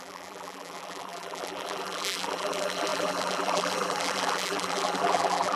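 Electric passenger multiple-unit train passing close by on its wheels and rails, its rumble and rush rising steadily as it approaches and loudest as it goes past. Two sharp clicks, a little over two seconds apart, mark wheels crossing rail joints, and a faint steady tone rides along in the peak.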